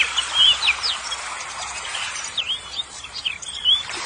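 Small birds chirping with many quick, short rising and falling calls, over the soft swish of water being stirred in a plastic tub.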